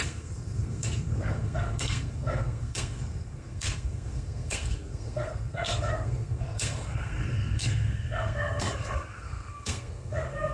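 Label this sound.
knocking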